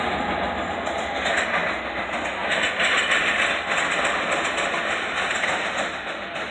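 BNSF intermodal freight train passing, its diesel locomotives and double-stack container cars rumbling with a clickety-clack of wheels over the rails. The noise fades as the train moves away, dropping off near the end.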